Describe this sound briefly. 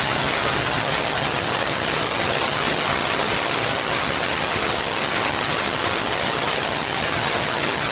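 Steady rain falling on a road and rooftops: an even, unbroken hiss.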